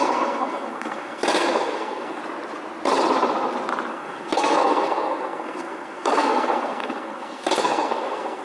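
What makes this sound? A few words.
tennis ball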